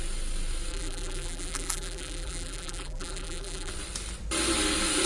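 The FM radio of an AMOI G5 Bluetooth speaker alarm clock stepping through its preset channels, giving steady static hiss broken by a few short clicks as it changes channel. The hiss swells louder for about a second near the end.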